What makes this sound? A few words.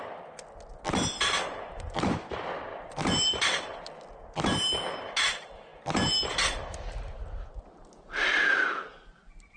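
pistol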